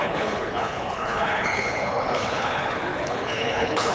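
Indoor badminton hall ambience under a rally: a steady background noise of the large hall with a few faint, short squeaks of shoes on the court mat.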